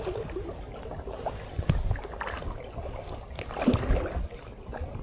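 Water sloshing and splashing around someone wading in a shallow stream, with a few sharp knocks, the loudest about one and a half and three and a half seconds in.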